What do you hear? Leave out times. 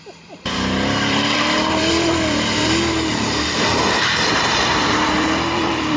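A 2001 Mercury sedan with a locked differential doing burnouts: the engine is revved hard and held high, at times against the rev limiter, while the rear tyres spin and squeal on the pavement.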